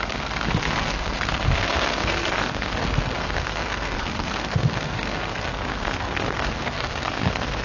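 Steady hissing rush of outdoor noise, broken by a few dull thumps, the loudest about four and a half seconds in.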